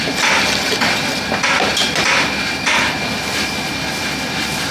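A metal spoon clinks against a ceramic bowl while stirring and scooping pickled crabs. There are several sharp clinks in the first three seconds, then only a faint steady background.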